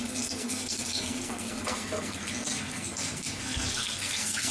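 Water running steadily from a bath mixer tap's spout and splashing into the bath near the plughole, the hot side opened to check that water flows through the hot system again.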